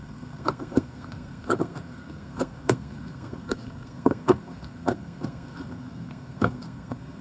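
Craft knife blade paring small slivers from the tip of a wooden twig dip-pen nib: about a dozen short, sharp clicks at uneven intervals as the blade nicks through the wood.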